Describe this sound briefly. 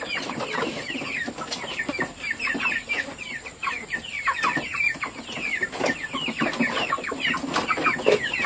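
A flock of month-old white broiler chickens peeping.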